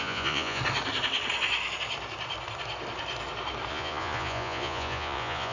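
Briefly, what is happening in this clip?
H0-scale model steam locomotive hauling passenger coaches over model track.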